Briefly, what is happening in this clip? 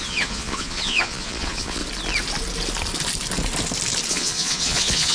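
Water trickling steadily in a narrow stone channel beside a paved path, with footsteps on the stones.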